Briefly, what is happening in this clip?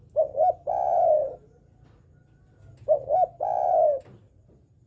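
Spotted dove cooing.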